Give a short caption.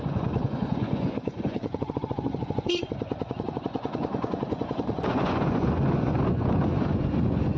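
Royal Enfield Classic 350's single-cylinder engine running under way.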